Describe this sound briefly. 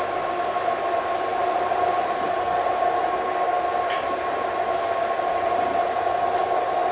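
Electric motor of an external zip roller screen running with a steady hum as it winds the screen fabric up.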